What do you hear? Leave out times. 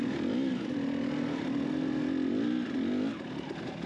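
Dirt bike engine heard from on the bike, revving up and down with the throttle while riding a rough trail.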